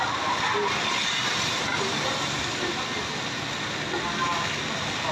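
Pad thai noodles and bean sprouts sizzling in a wok over a charcoal stove as they are stirred and tossed with metal spatulas, with a couple of light knocks of a spatula against the wok.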